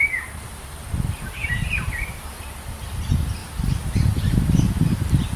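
Small songbirds chirping in short calls, with a couple of clear chirps at the start and about one and a half seconds in and fainter ones later. Low gusts of wind rumble on the microphone, loudest in the second half.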